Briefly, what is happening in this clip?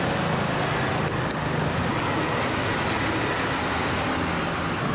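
Steady road traffic noise from a busy street.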